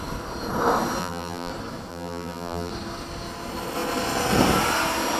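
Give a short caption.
Align T-Rex 500 radio-controlled helicopter in flight.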